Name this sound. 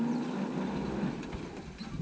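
tractor engine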